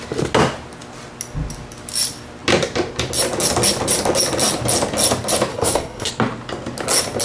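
Hand ratchet with an 8mm socket clicking in rapid strokes as it tightens the nuts holding a car's side mirror to the door. A single sharp knock comes under half a second in, and the fast ratcheting starts about one and a half seconds in.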